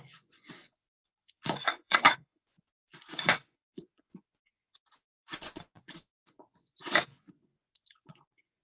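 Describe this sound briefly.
Chef's knife cutting a raw carrot into thin strips on a cutting board: a dozen or so short crunchy chops at an uneven pace, some in quick pairs.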